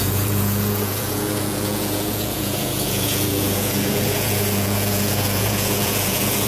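Craftsman Z6000 zero-turn mower's engine running steadily while mowing, a constant low hum that grows louder toward the end.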